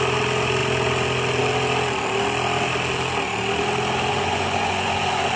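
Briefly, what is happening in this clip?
Electric jigsaw cutting through a wooden board, its blade chattering in the wood over a steady motor whine.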